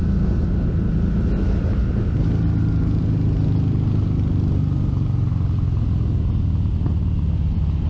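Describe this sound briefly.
Kawasaki Vulcan 1700 Vaquero's V-twin engine running steadily while riding on a highway, its pitch rising and falling a few times.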